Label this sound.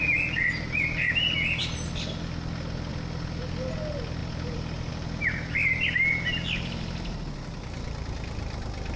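bird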